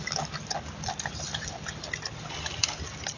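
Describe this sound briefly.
Scattered faint snaps, crackles and rustles of bush branches and dry leaf litter as gray langurs climb and pull at wild karonda bushes to feed.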